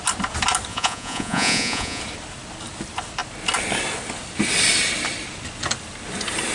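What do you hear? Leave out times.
Irregular small metallic clicks and taps with brief rustling as terminal nuts and wire ends are handled and fitted onto a small single-phase induction motor's terminal block.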